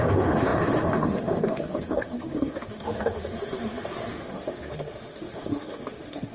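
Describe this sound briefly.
A scuba diver's breath bubbling out through the regulator, heard underwater.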